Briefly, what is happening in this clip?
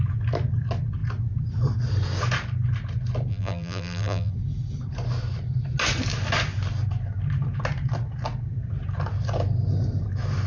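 Raccoons crunching and chewing food from a plastic dish, with many short crisp bites.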